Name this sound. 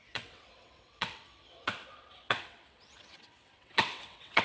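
chopping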